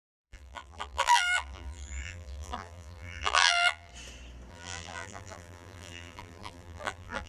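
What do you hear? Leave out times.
Flock of Fayoumi-cross hens and roosters clucking.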